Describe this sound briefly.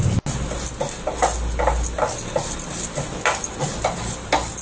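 Wooden spatula stirring split chana dal and urad dal as they roast in a nonstick frying pan: light, irregular clicks and scrapes as the grains rattle across the pan.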